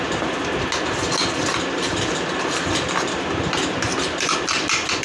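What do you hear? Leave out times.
Metal spoon clicking and scraping against a dish while stirring a thick mayonnaise-based shawarma sauce.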